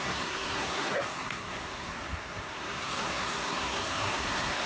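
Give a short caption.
Sea waves breaking and washing through the shallows in a steady rush.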